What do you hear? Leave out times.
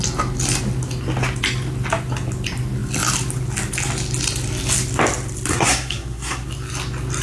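Someone chewing and gnawing meat off a grilled beef rib: many small mouth clicks and smacks.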